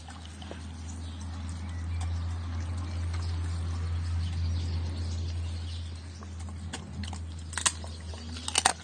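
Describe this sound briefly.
Doberman pinscher eating a soft rice-and-meat mash from a stainless steel bowl.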